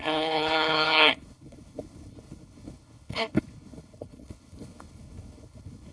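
Water buffalo giving one steady, pitched call lasting about a second and a half, followed by the soft crunching and tearing of it grazing on dry grass.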